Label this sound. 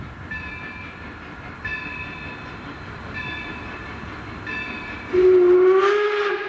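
steam locomotive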